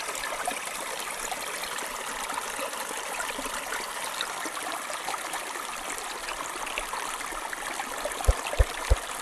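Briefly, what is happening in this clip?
Small clear forest stream splashing over rocks in a little cascade.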